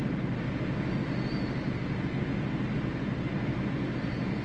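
Steady low drone of a truck's engine and running gear heard from inside the cab.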